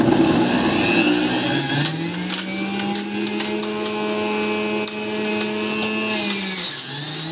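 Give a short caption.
Centrifugal juice extractor motor switched on, spinning up to a steady high whine.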